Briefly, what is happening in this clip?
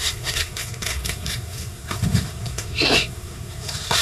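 Hands rubbing and handling a paper cutout on a craft-paper-covered table: soft irregular rustles and scrapes of paper.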